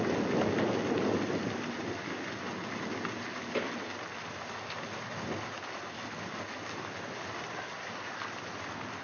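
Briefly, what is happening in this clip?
Fountain water falling and splashing steadily into a stone basin, a continuous rush.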